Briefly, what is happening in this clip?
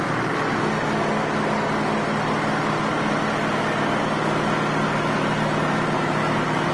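TUPO automatic wall-plastering machine running as its trowel carriage climbs the mast, applying mortar to the wall: a loud, steady motor drone with mechanical rattle.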